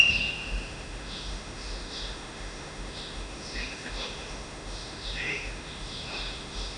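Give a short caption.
Small birds chirping again and again in short high notes.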